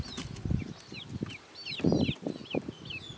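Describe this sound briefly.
Newborn Pekin ducklings peeping: many short, high, downward-sliding peeps, often in quick runs.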